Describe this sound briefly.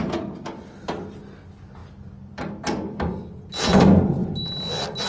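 Knocks and metallic clatter as the sheet-metal auger motor cover and its screw are handled.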